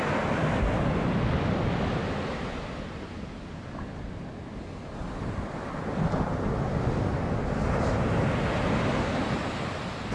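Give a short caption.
Atlantic surf breaking on a sandy beach, with wind rushing over the microphone.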